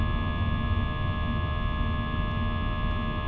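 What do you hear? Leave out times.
Steady cabin noise of an Airbus A320-232 climbing after takeoff: a low rush of air and engine, with several steady whining tones from its IAE V2500 turbofan engines.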